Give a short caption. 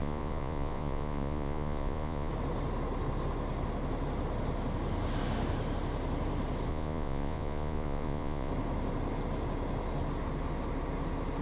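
Articulated bus's engine heard from inside the passenger cabin, running with a steady low drone and hum.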